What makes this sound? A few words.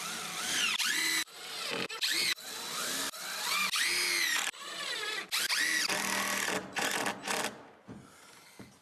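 drill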